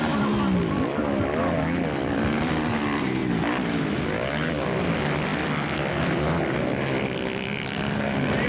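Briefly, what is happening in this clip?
Several motocross bikes racing, their engines revving over one another, with pitch constantly rising and falling as the riders open and close the throttle.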